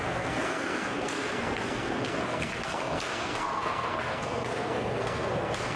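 Inline hockey play at the net: sticks clacking and thuds of players colliding around the goal, over loud steady rink noise.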